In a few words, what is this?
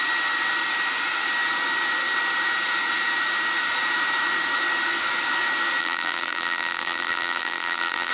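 hair dryer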